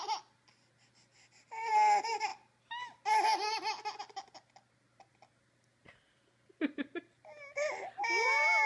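A baby laughs in three choppy bursts. After a short lull it gives a few sharp cries and then breaks into a long cry near the end.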